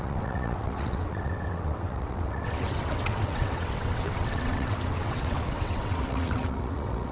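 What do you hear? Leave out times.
Steady outdoor ambience.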